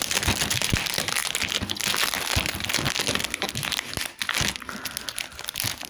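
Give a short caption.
Plastic shrink wrap being torn and peeled off a DVD case, crinkling and crackling throughout, with a few sharp clicks.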